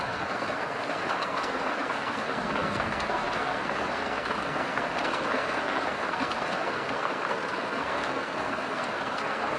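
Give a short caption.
Steady rain falling, a dense even patter with no breaks.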